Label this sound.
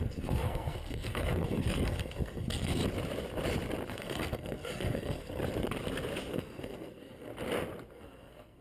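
tarp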